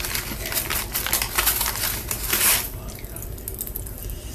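Crinkling and rustling of a Fun Dip candy packet being handled, a dense run of small crackles that eases off about three seconds in.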